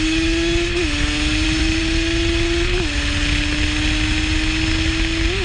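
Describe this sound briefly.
Yamaha Banshee 350's twin-cylinder two-stroke engine through Pro Circuit pipes, ridden on the quad.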